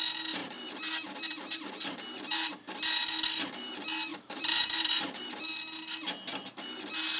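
Panasonic KX-P1624 24-pin dot matrix printer printing a test page, its print head buzzing across the paper in a run of short and long passes with brief pauses between lines. It stops suddenly near the end.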